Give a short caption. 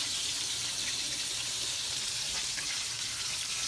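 Flour-coated chicken legs deep-frying in a wok of hot oil: a steady, vigorous sizzle of bubbling oil.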